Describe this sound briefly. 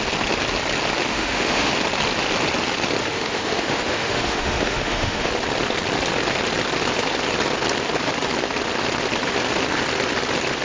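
Heavy rain pouring steadily onto a concrete rooftop terrace and the streets below, a dense, even hiss.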